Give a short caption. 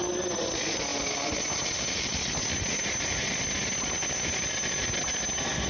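E7-series Shinkansen train rolling slowly into the platform as it brakes to a stop, with a steady high squeal over the rolling noise.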